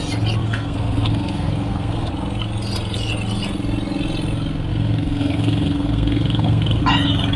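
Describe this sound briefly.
Close-up eating of braised pork trotters: soft chewing and a few faint clicks from chopsticks and the sticky skin being pulled. These sit over a steady low hum that runs throughout.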